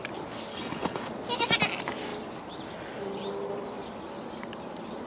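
A goat bleats once about one and a half seconds in: a short, quavering call. A fainter low call follows a moment later.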